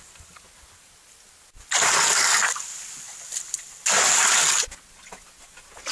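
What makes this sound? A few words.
pouring water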